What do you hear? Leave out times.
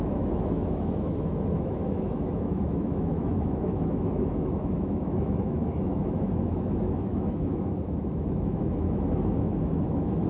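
KTM Class 83 Hyundai Precision electric multiple unit running along the line: a steady rumble of motors and wheels on the rails.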